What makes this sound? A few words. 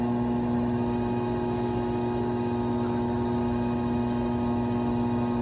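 potter's wheel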